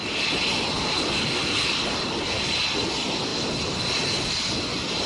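F-22 Raptor fighter jets' turbofan engines running steadily on the ground, a loud rushing roar with a steady high turbine whine, fading in at the very start.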